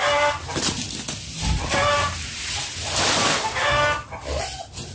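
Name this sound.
chicken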